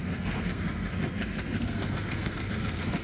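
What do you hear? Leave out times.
Diesel-hauled passenger train on the move, heard from on board: the WDG3A locomotive's ALCO V16 diesel engine runs steadily under the rumble and clatter of the coaches' wheels on the track.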